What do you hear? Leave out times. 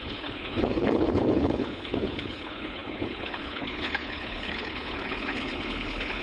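Car engine running and tyres rolling on a dirt road, heard from inside the cabin as a steady rumble.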